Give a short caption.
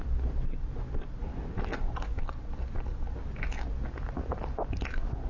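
Close-miked biting and chewing of a thick slice of toasted bread.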